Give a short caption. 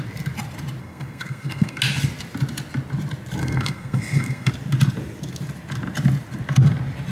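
Scattered small clicks and taps of hands handling a JBL Flip Essential speaker's plastic housing and its internal wire connectors.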